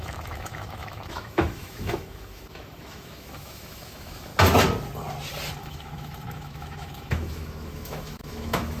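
Earthenware güveç pot being set into an oven on its metal rack: a couple of light knocks, then a louder clattering knock about four and a half seconds in, and a few more clunks near the end, over a low steady hum.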